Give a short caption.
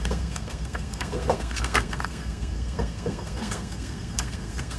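Handling of a cardboard CD sleeve and paper inserts: scattered light taps, clicks and rustles.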